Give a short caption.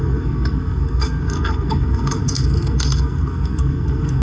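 Plastic cap and seal of a tahini squeeze bottle being picked at and pulled open by hand: scattered small clicks and crinkles over a steady low hum.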